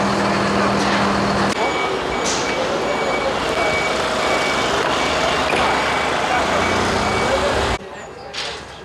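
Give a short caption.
Truck-mounted mobile crane's diesel engine running steadily, with sharp knocks from the steel ride parts being worked on.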